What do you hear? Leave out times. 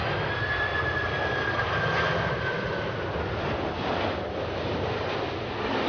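Japan Airlines Boeing 767 on low final approach.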